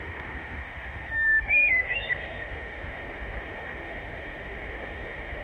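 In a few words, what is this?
songbird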